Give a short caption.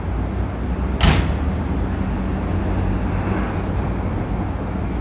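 Steady low electrical hum of a stationary Shin-Keisei Line electric train's onboard equipment.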